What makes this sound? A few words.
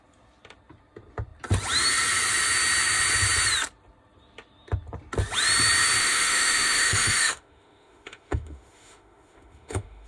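cordless drill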